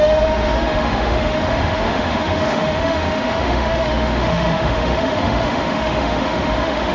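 Warner & Swasey turret lathe running, its drive giving a steady whine that rises slightly in pitch at the start and then holds, over a constant mechanical rumble.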